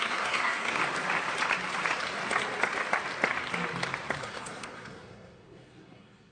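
Audience applauding, a dense patter of hand claps that thins out and dies away about five seconds in.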